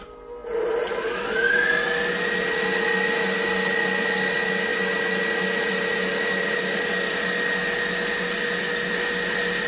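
An electric kitchen appliance motor switching on, its whine rising over about a second as it comes up to speed, then running steadily.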